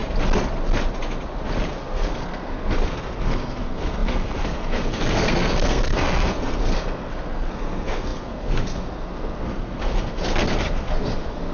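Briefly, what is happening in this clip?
Solaris city bus driving, heard from the driver's cab: steady engine and road noise with frequent knocks and rattles from the body.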